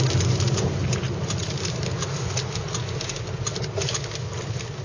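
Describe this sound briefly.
Car engine and road noise heard from inside the cabin while driving, a steady low rumble.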